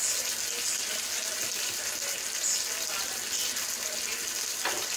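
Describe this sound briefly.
A pan of chopped tomatoes, onion and peppers sizzling steadily on the hob.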